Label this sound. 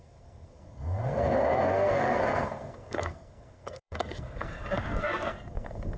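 truck engine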